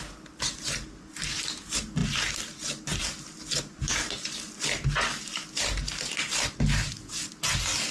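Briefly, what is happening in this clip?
Hands kneading, stretching and folding a mass of mixed clear slime, giving irregular crackles and pops.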